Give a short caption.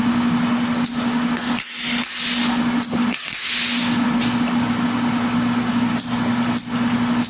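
HHO electrolysis cell fizzing steadily as gas bubbles stream off its plates, drawing about 22 amps under a constant-current PWM controller, over a steady low electrical hum.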